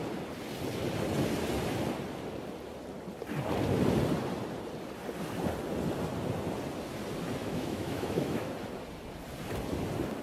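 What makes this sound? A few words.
ocean waves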